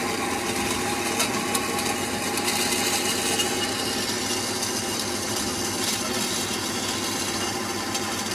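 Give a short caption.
Kasto automatic vertical band saw running, its blade cutting through square metal tubing.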